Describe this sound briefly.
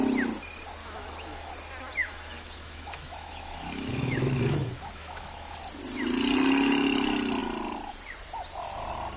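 African elephants vocalising.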